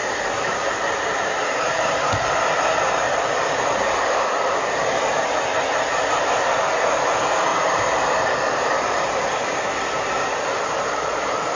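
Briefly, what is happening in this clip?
Handheld hair dryer blowing steadily, drying a wet dog's fur.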